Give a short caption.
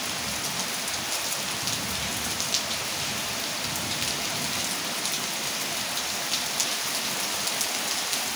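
Steady rain falling, an even hiss with scattered sharper ticks of drops striking nearby surfaces.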